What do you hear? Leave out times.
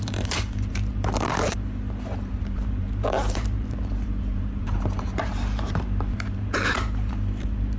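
Unboxing handling noise: a cardboard box and plastic packaging being opened and handled, with scattered bursts of tearing, crinkling and rustling and a few sharp clicks and taps. A steady low hum runs underneath.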